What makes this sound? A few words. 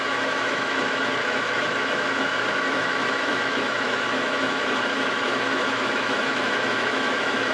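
milling machine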